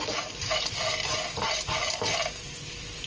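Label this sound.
frying pan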